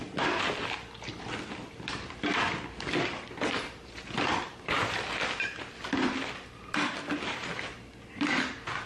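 Plastic bottles and toiletry containers being handled and dropped into a fabric bag: irregular rustling of the bag with knocks and clacks of bottles against each other, and one sharp click near the end.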